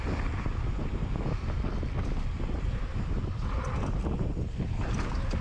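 Wind rushing over a camera microphone at riding speed on a mountain bike descent, a steady loud buffeting with scattered small knocks.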